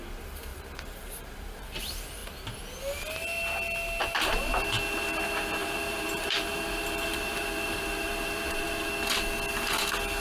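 Printer printing a page: its motor whine rises in pitch about two seconds in and then holds steady, with several clicks and clunks along the way, the loudest a few seconds in.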